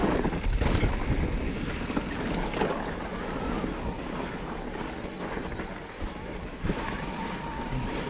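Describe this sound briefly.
Yamaha Moro 07 electric mountain bike rolling fast down dirt singletrack.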